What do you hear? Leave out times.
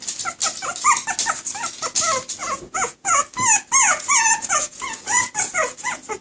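Very young puppies squeaking and whimpering in quick, short squeals that bend up and down in pitch, over scratchy clicks of them crawling on towels and a plastic bed.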